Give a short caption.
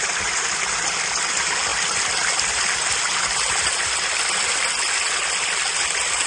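Water of a small waterfall sliding down a bare rock face and splashing into a shallow pool.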